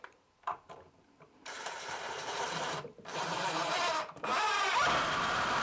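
A few light handling taps, then a power drill runs in short spells, stopping briefly twice, before speeding up with a rising whine and running steadily, driving a screw into the wooden bathtub framing.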